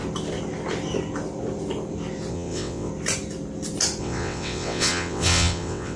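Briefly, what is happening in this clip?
Crisp crunches of a hard corn taco shell being bitten and chewed.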